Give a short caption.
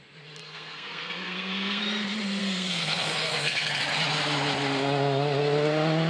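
Rally car engine at stage speed, building as the car comes closer, with the revs rising and falling through gear changes and corners.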